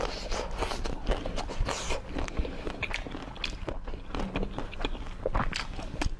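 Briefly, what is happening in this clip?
Biting into and chewing firm red jelly pieces: an irregular run of sharp crunches, clicks and crackles.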